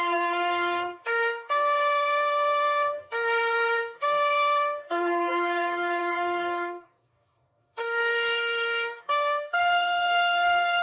Leonardo Campus, LIVING SPACES, army orchester
Nordrhein-Westfalen, Deutschland, European Union